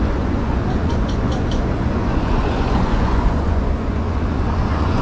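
Steady city street traffic, with vehicles passing close by. About a second in, a quick run of about five short high ticks sounds over it.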